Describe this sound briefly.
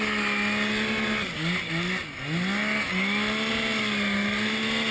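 Yamaha Nytro snowmobile's four-stroke three-cylinder engine running hard through deep powder, its pitch rising and falling with the throttle and dropping off briefly several times as the rider lets off.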